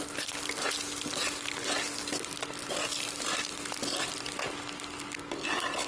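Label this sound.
stirring food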